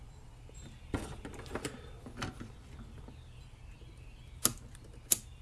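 Small scissors snipping the wrapping thread on a fishing rod: three sharp clicks in the last second and a half, the last the loudest, after a few soft handling clicks over a low steady hum.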